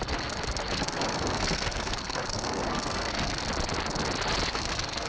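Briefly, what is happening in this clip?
Strong wind rushing over the microphone of a moving kite buggy, over a steady low rumble from its wheels rolling on the sand and shingle. A faint steady high whine runs underneath.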